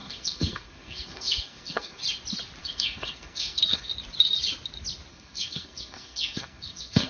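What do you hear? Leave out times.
Small birds chirping on and off, over a quiet run of footsteps and light scuffing, with a few soft low thumps.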